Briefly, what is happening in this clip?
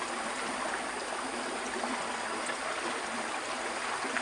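Stream water flowing steadily over rocks: an even, unbroken hiss of moving water.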